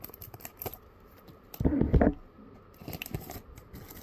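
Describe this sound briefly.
Scissors cutting open a foil Ride Chemy trading-card booster pack, with the wrapper crinkling and cards being handled.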